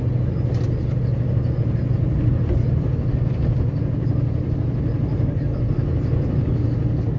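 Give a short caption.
Truck engine and tyre noise heard from inside the cab while cruising at steady speed: an even, unchanging hum.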